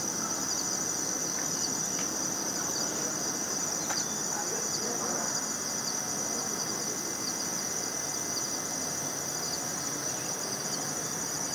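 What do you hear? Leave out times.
Steady high-pitched chorus of insects.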